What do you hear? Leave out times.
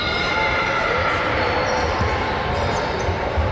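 Basketball bouncing on a hardwood gym floor in a large echoing hall, with short high sneaker squeaks and a background murmur of voices.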